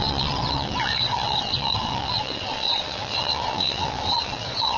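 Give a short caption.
Bush chorus of insects and frogs.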